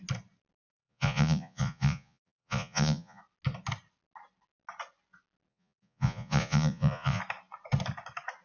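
Computer keyboard typing in about five short bursts of rapid key clicks, the last burst the longest, picked up faintly over a video call's microphone.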